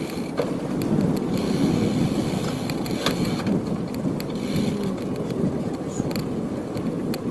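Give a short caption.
A bicycle's tyres rolling over paving and the bridge deck, giving a steady rumble with light rattling and clicks.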